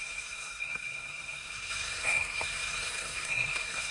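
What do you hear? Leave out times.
Forest ambience: a steady, high-pitched insect drone over a soft hiss.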